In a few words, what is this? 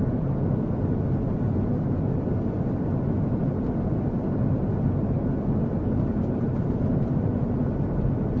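rumble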